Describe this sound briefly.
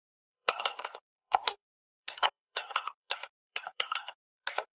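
Typing on a computer keyboard.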